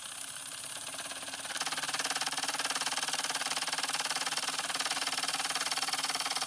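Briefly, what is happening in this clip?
Wilesco D10 toy stationary steam engine running fast, its slide-valve cylinder and flywheel setting up a loud, steady mechanical rattle.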